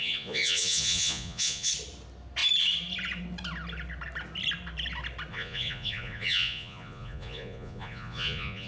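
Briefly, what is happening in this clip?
Budgerigars chirping and warbling in long bursts of quick chatter, with stretches of softer, scattered chirps in between.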